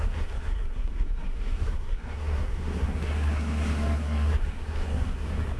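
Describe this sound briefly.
A vessel's engine running in a steady low drone, with wind buffeting the microphone and waves splashing against the hull.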